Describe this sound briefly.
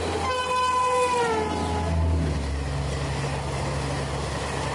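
Yuva Express, an electric-hauled train of ICF coaches, running through the station at speed.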